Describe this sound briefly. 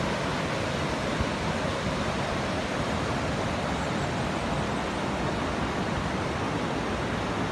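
Waterfall cascading over rock tiers.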